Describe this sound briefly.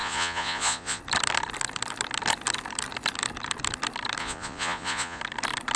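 Recumbent handcycle rolling over rough, patched asphalt, rattling with dense, irregular clicks.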